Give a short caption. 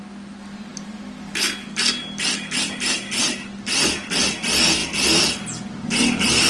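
Electric drill boring through the edge of an MDF panel into a wooden corner strip.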